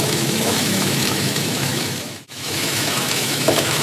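Diced onions sizzling in hot oil in a non-stick frying pan, a steady hiss that cuts out briefly about halfway through.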